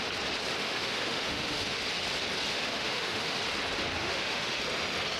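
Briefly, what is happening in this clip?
Crushed stone pouring from a loading chute into an open steel freight wagon, a steady loud rushing hiss of falling gravel.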